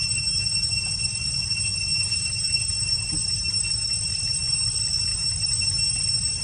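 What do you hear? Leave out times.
Steady outdoor ambience: a constant high-pitched whine made of several held tones over a low rumble, with no distinct events.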